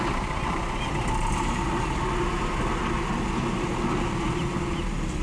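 Steady low outdoor rumble, with a few faint short high peeps from ducklings feeding on the grass.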